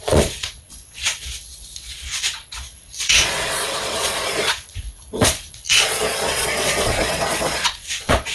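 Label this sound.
butane torch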